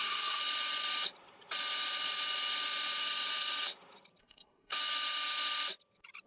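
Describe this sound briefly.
Small bench metal lathe running at a steady speed as it turns a brass rod, a steady whine of many even tones. The sound breaks off abruptly several times and comes back at the same pitch.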